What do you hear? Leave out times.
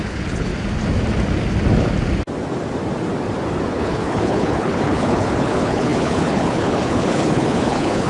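Steady rushing of falling water.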